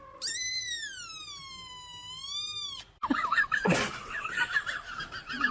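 Kitten giving one long, drawn-out meow that rises, falls and rises again, lasting about two and a half seconds. About two and a half seconds in it is cut off by a busier, rapidly warbling high-pitched sound, with a sharp click about a second later.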